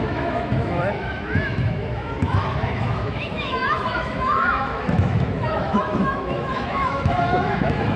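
A basketball bouncing several times on a hardwood gym floor, among many children's and adults' voices calling out and chattering, echoing in a large gym.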